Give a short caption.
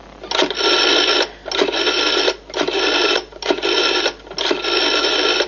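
A black rotary desk telephone being dialled.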